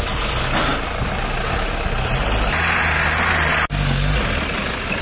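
Mahindra MM540 4x4 jeep engine labouring under load as the jeep works through deep sand, with a louder rushing hiss for about a second past the middle. The sound breaks off abruptly about four seconds in and resumes with a louder engine rumble.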